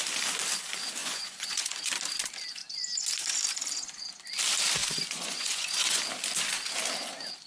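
Dry brush and twigs rustling and snapping as growth is cleared around a rock, with one sharp strike of a small hand pick into the ground near the end. A faint, regular high chirping runs underneath.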